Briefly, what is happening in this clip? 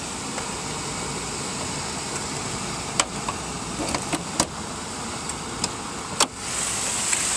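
A car engine running steadily close to the microphone.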